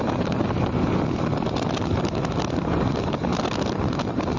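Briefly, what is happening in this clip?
Steady wind rush on the microphone of a phone carried on a moving Hero Splendor motorcycle, with the bike's running and road noise underneath.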